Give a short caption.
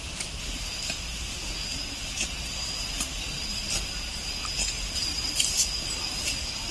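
Outdoor ambience.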